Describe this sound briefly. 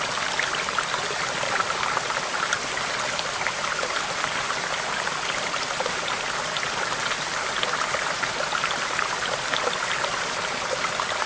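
Shallow stream babbling over rocks: a steady rush of flowing water, full of small splashes and trickles.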